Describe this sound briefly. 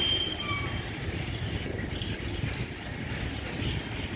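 A long rake of covered freight wagons rolling past, with a steady wheel rumble, brief thin wheel squeals now and then, and clacks over rail joints.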